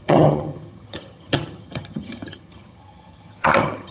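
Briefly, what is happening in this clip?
Handling noise from a Kenstar mixer-grinder's plastic jar and lid as the jar comes off its base and the lid is pulled off: scattered light clicks and knocks.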